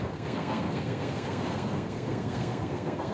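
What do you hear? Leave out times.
Passenger train running at speed, heard from on board: a steady rumble and rattle of wheels on the track.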